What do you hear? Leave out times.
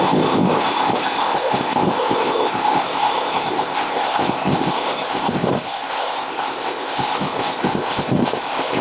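BURT wood lathe running with a gouge cutting a spinning blank of wood and resin: a steady machine hum under continuous scraping, with frequent short clicks as the tool meets the uneven surface.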